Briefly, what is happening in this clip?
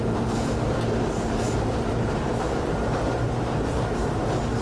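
Ichibata Electric Railway 5000 series electric train (ex-Keio 5000 series) running at speed, heard from inside the passenger car: a steady rumble of wheels on rail under a constant hum.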